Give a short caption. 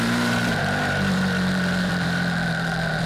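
KTM 990 Supermoto R's LC8 V-twin engine running under way.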